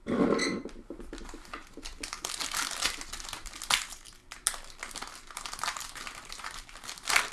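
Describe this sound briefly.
Trading card pack wrappers crinkling and tearing as packs are ripped open and handled, in irregular rustles and crackles.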